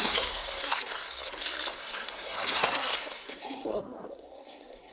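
Shallow river water splashing and sloshing around a person's legs as they wade over stones, louder for the first three seconds and easing off near the end.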